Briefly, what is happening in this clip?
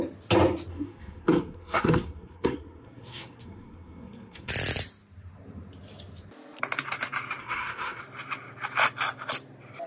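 Small hard objects handled on a repair bench.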